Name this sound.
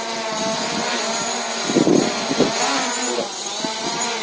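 drone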